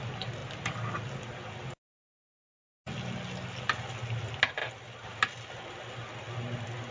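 Eggplant omelette patties sizzling in shallow oil in a pan, with a few sharp clicks of the metal spatula against the pan midway through. The sound cuts out for about a second, one and a half seconds in.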